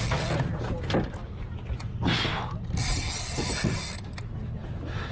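A game-fishing reel being wound in against a hooked bluefin tuna, a mechanical winding and ratcheting noise over a boat engine's low, steady hum. There are several short surges of noise, the strongest about two seconds in.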